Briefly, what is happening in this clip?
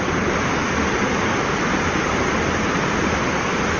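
A waterfall rushing steadily, the even roar of falling water.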